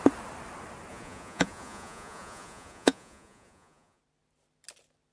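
Darts striking a dartboard on a wooden wall: three sharp thuds about a second and a half apart, then a faint fourth near the end, over a film hiss that fades out.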